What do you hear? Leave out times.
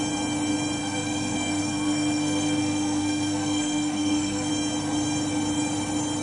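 Candy front-loading washing machine running in an intermediate spin cycle: a steady hum with a high motor whine.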